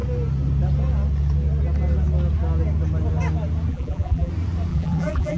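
An engine running with a steady low drone, under faint voices.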